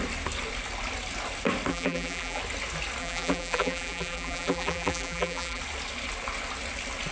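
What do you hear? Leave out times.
A spatula knocking and scraping against a metal mixing bowl as thick cake batter is scraped out into a tube pan, heard as short clusters of sharp clicks over a steady hiss.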